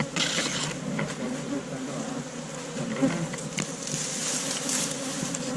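Honeybees from a wild colony nesting in a tree hollow, buzzing steadily as a swarm, with a few sharp clicks.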